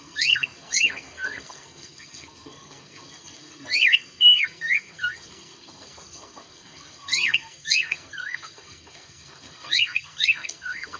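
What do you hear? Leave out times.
Male cockatiel singing.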